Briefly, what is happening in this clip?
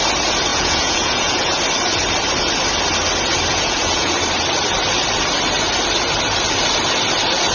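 Floodwater rushing over a submerged causeway: a steady, loud rush of water.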